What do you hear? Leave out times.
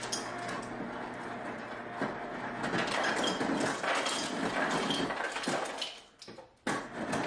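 Ice being dispensed into a cocktail shaker.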